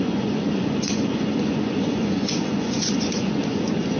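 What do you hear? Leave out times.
Kitchen knife slicing a garlic clove lengthwise in the hand and the halves being dropped into a plastic bottle: a few scattered sharp clicks and small taps.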